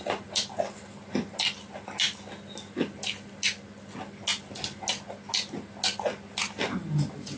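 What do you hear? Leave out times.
Close-up mouth sounds of a person chewing a big mouthful of fried rice.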